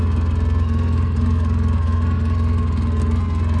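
2008 Polaris RZR 800's factory-rebuilt twin-cylinder four-stroke engine idling steadily, an even low drone with no changes in speed.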